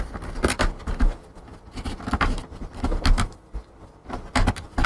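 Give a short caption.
A laptop being handled on a desk: an irregular run of plastic clicks, taps and knocks.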